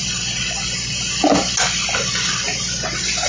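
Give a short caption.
A wooden spatula stirring and scraping a frying pan of eggplant and tomato.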